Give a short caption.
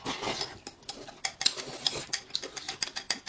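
Close-up eating sounds: crackly chewing of a crispy fried chicken cutlet, with quick clicks of chopsticks against a porcelain bowl and slurping as food is shovelled from the bowl.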